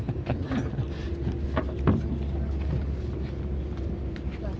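A low steady hum runs throughout, with a few faint, brief knocks and scrapes scattered through it.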